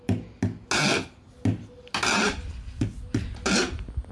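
Wooden drumstick tapping on ridged plastic hot tub steps. The taps alternate with a few short raspy scrapes of the stick along the ridged texture.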